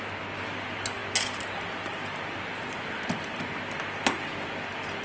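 A few light clicks of tweezers and small parts against a phone's motherboard and frame as the main camera connector is worked loose, over faint room hiss. The clearest clicks come just over a second in and about four seconds in.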